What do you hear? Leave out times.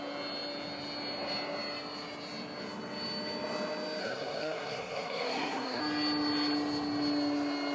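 Electric RC airplane's brushless motor and propeller running in flight, a steady hum with a whine above it whose pitch drifts slightly up and down.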